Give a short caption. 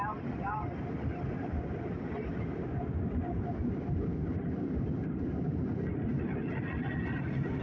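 Automatic tunnel car wash heard from inside the car: a steady, loud rush of noise from the wash equipment working over the car.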